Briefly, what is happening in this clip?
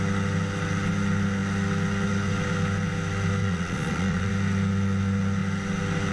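Engine of a flying inflatable boat driving its pusher propeller at steady cruise power in flight: a loud, even drone that holds the same pitch throughout.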